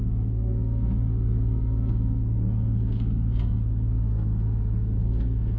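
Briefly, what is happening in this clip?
Diesel engine of a 3-tonne JCB mini excavator running steadily under digging load, heard from inside the cab as a deep, constant hum. Now and then a sharp knock sounds as the bucket works through stony soil.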